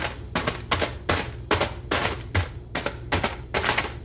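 Knife tip repeatedly stabbing holes through a folded aluminium-foil packet of wood chips on a granite countertop: a sharp, crinkly tap with each stab, about ten of them at two to three a second.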